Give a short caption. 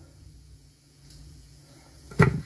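Kitchen knife slicing cherry tomatoes on a bamboo cutting board: mostly quiet.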